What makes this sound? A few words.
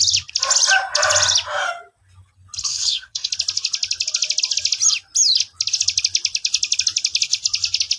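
songbird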